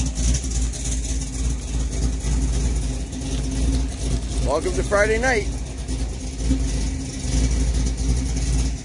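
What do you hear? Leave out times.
Drag cars' engines running with a deep, steady low rumble in the staging lanes.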